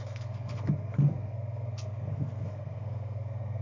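Trading cards being handled on a tabletop: a small knock, then a sharper one about a second in, and a few faint clicks as a stack of cards is picked up, over a steady low hum.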